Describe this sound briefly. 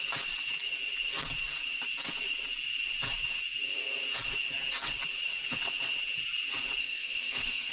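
Steady high-pitched drone of rainforest insects, with irregular footsteps knocking and scuffing on the stones of a dry riverbed.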